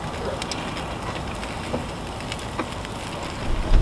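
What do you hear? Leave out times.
Chicken pieces sizzling and crackling on the grate of a charcoal drum smoker as they are turned over, a steady hiss with scattered small pops.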